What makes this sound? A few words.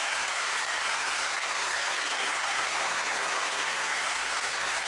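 crowd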